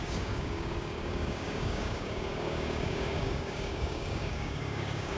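A vehicle driving along a road: steady engine drone and road rumble.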